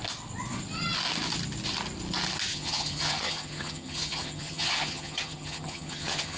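Scissors snipping and cutting through plastic shrink-wrap on a cardboard box, with irregular sharp clicks and the crinkle of the film.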